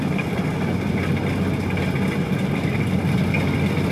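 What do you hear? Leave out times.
Kubota DC70 combine harvester's diesel engine running steadily with a constant low hum and a fainter high whine.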